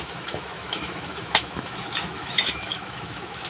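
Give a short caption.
Plastic wrapping crinkling and small gold-coloured metal cups and dishes clinking as they are handled and lifted out of a cardboard box, with scattered light clicks.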